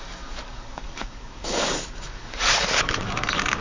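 Rustling and scraping of cardboard and paper during hands-on craft work: short rasping strokes and a few light clicks, with the strokes coming in quicker succession over the last second and a half.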